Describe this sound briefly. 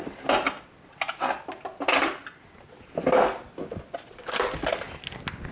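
Hard plastic battery case knocking and scraping as a LiFePO4 cell pack is slid out of it by hand: irregular clicks, knocks and rustles.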